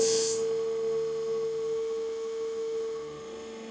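Steady high-pitched hum of the hydraulic ground cart and powered-up aircraft while the nose landing gear is lowered slowly on low hydraulic flow, with a short hiss right at the start. The hum drops a little in level about three seconds in.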